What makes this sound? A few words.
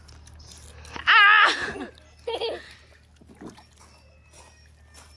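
child voice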